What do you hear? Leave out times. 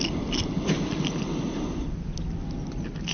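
Irregular clicks, crackles and scrapes of a hard fishing lure with treble hooks and its line being handled close to the microphone.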